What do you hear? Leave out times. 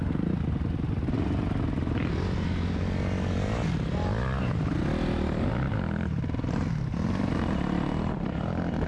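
Four-stroke dirt bike engines riding along, several at once, their pitch climbing and falling as the throttles open and close through the gears.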